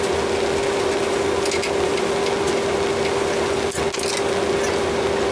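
A steady electrical-sounding hum at one constant pitch under a faint hiss. Over it come a few light clicks and taps from a screwdriver being handled, two of them about four seconds in as it is set down on a table.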